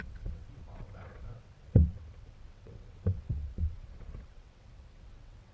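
Dull knocks on a kayak as a just-caught crappie is swung aboard and unhooked. One loud thump comes about one and a half seconds in, then three more in quick succession about a second later.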